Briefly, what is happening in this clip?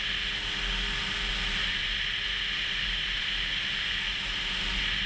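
Snowmobile engine running as the sled travels over snow. Its pitch holds steady.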